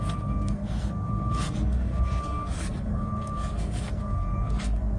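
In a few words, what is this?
backup alarm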